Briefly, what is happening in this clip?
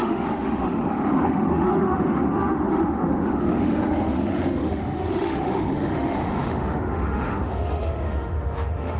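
Jet engine noise from military jet fighters flying over in formation.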